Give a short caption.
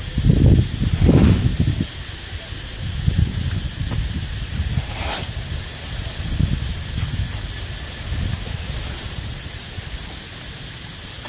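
A shovel digging and scraping wet mud around a cow stuck in a bog, heard as a few dull thumps and scrapes.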